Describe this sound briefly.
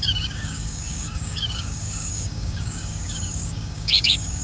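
Birds calling in short, scattered chirps.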